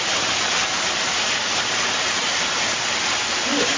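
A steady rushing hiss that does not change, with a brief faint voice near the end.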